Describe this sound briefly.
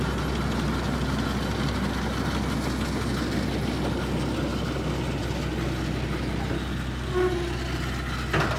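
Massey Ferguson tractor's engine and a John Deere 330 round baler running steadily.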